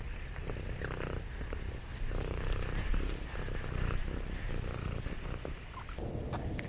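Domestic cat purring, picked up close by a microphone on its collar: a steady low rumble with scattered light clicks and rustles on top, louder for a while in the middle.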